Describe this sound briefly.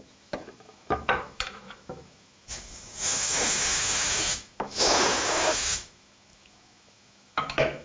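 Compressed-air blow gun blowing off an aluminium gripper profile: two blasts of hiss.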